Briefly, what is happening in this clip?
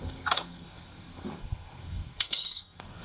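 Metal tool work on the exposed clutch of a Yamaha Sniper 150: scattered clicks and knocks from a screwdriver and a socket on the clutch adjuster screw and its lock nut.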